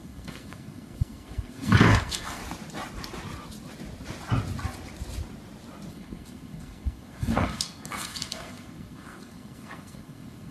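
Two dogs play-fighting, one giving short vocal sounds, loudest about one and a half seconds in and again near seven and a half seconds in, with quieter ones in between.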